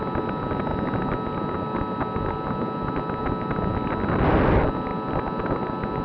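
Wind rushing over the onboard camera of an Easy Star 2 electric model plane in flight, over the steady whine of its pusher propeller motor. A stronger gust of wind noise comes about four seconds in.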